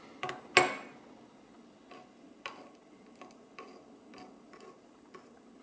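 Irregular light clicks and ticks of small metal lock parts being handled, with two sharper clicks in the first second, the second the loudest.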